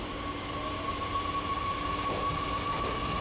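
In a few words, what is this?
electric train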